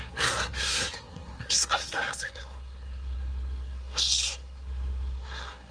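A man speaking in hushed, breathy bursts, with three short whispered phrases over a steady low rumble.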